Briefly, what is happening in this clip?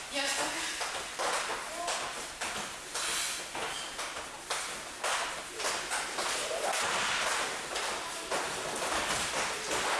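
Indistinct voices in a gym hall.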